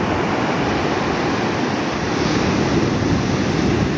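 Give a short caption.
Ocean surf breaking on a sandy beach.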